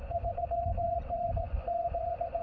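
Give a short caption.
Morse code (CW) received on a portable HF transceiver on the 15-metre band: a single tone of about 700 Hz keyed on and off in dots and dashes, over a steady hiss of band noise. The distant station is sending its call sign, a 33N signal report with fading (QSB), its operator's name and Kyiv as its location, and ends its turn with K.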